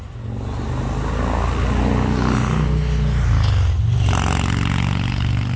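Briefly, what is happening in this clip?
A road vehicle driving past.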